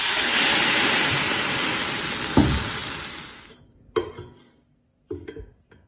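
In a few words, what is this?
sizzling pan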